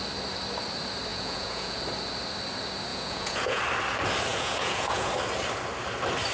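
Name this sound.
stirring pot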